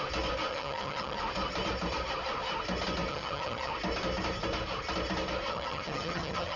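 Ford F-250's 7.3 IDI diesel V8 cranking over on the starter in an even, pulsing rhythm for about eight seconds, only catching and running right at the end. The long crank is the hard start caused by fuel draining back to the tank through a leak, so the cam-driven mechanical lift pump has to re-prime the fuel system before the engine fires.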